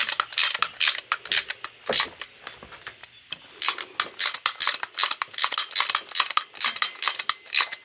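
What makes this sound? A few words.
ratchet wrench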